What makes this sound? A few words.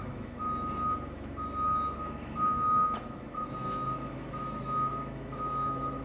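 forklift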